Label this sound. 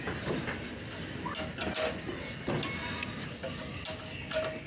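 hand tools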